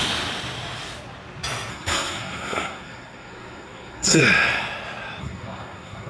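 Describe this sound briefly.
A man breathing hard through a set of cable tricep extensions.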